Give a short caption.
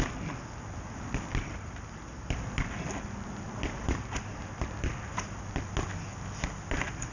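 Gloved punches and kicks landing on a hanging heavy bag: a long run of sharp thuds in quick combinations.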